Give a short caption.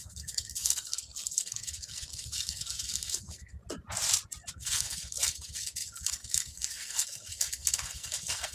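Sheets of holographic foil paper crinkling and rustling as they are handled, pressed flat and folded, with irregular crackles throughout.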